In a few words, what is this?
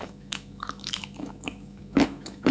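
chewing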